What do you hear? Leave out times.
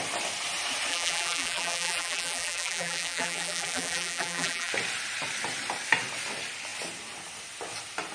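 Meat and tomato pieces sizzling in a stainless steel saucepan on a gas burner, with a utensil scraping and clinking against the pan as they are stirred.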